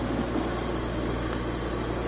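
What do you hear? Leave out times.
A sailboat's engine running steadily under way, a constant drone with steady low tones.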